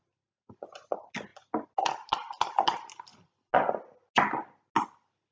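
Backgammon dice and checkers clicking and clattering on the board: a scattered run of sharp clicks, a dense rattle in the middle, then a few separate knocks as the dice come to rest.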